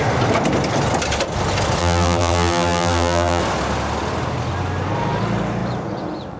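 Car engine revving as an open-top car pulls away and drives off, loud at first and fading out near the end.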